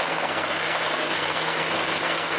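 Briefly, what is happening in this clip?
Large truck-mounted wood chipper chipping brush and branches fed in by a crane grapple: a steady engine note under the continuous noise of wood being shredded by the spiked feed roller and cutters.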